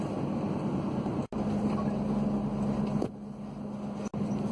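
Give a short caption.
Engine and road noise heard from inside a moving car, steady throughout.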